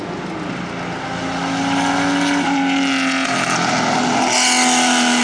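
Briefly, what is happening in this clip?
Air-cooled flat-six engines of Chevrolet Corvair race cars running hard on a road course, the engine note falling and rising as they lift off and accelerate through the corners.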